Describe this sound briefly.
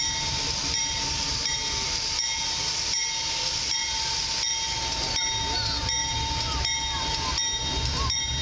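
Canadian Pacific diesel locomotive pulling a train slowly into a station.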